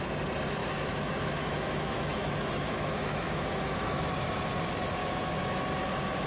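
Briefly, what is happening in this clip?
Tractor-driven wheat thresher running steadily under load as wheat bundles are fed in, together with the Massey Ferguson 375 tractor's diesel engine that powers it. A steady whine that wavers slightly in pitch rides over the dense machine noise.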